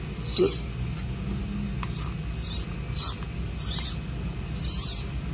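Small 3D-printed plastic chassis parts being handled and worked by hand, giving about six short, scratchy rubbing and clicking sounds as the newly fitted steering arm is moved to check it turns freely.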